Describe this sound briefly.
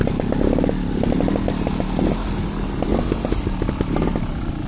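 Trials motorcycle engines running at low revs over rough ground, with frequent knocks and rattles from the bike over bumps.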